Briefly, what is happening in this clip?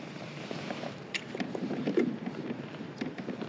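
Wind noise and choppy water lapping against a kayak, with scattered light clicks and crackles.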